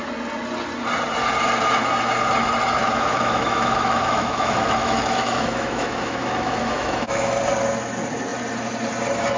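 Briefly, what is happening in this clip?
Vertical bandsaw running steadily while its blade cuts through a hardwood board for an axe handle.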